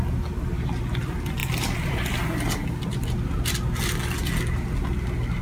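Hands rubbing and kneading the skin and muscles of a neck during myofascial release, with faint, brief rustling scrapes over a steady low room hum.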